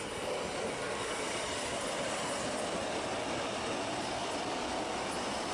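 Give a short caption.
GWR Class 150 Sprinter diesel multiple unit approaching and running into the station.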